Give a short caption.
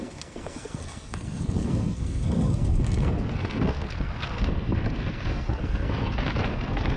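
Mountain bike ridden fast down a dirt trail, heard from a camera mounted on the bike: wind rushing over the microphone with the rattle and knocks of the bike jolting over bumps.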